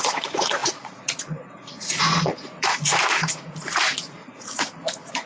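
Crunchy snack chips being chewed and the chip bag crinkling in the hand, heard as a few short crackly bursts about two to five seconds in.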